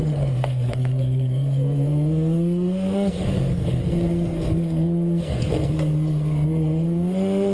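Mazda RX-7 race car's engine under hard driving, heard from inside the cabin: revs ease off, climb for a few seconds, drop sharply about three seconds in, hold steady, then climb again toward the end. Two sharp clicks come about half a second in.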